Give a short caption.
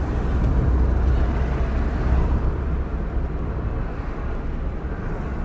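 Road noise inside a moving car's cabin.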